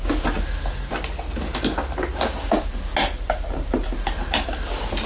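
Scattered light clicks and taps of a screwdriver and hands working on the plastic casing of a Miele C3 canister vacuum during disassembly, with one sharper click about two and a half seconds in.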